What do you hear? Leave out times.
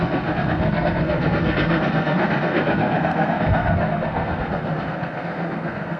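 Steam-hauled train moving away along the track.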